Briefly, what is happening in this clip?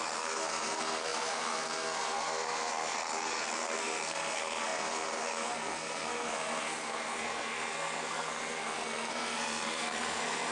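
Camera drone's propellers buzzing steadily in flight: a constant pitched hum with a hiss over it, holding one pitch throughout.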